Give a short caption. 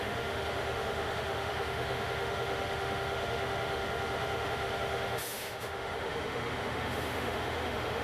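Antique cable-operated power shovel's diesel engine running loud under load while the machine digs, its tone shifting a few times as the levers are worked.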